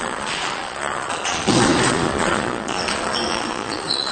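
Table tennis ball clicking off the table and the players' rackets in a rally, a series of short, sharp pings with a louder knock about two seconds in.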